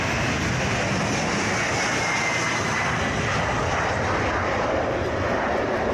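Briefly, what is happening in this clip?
Boeing KC-767J tanker's two General Electric CF6-80C2 turbofans at takeoff thrust as the airliner rolls, lifts off and climbs away.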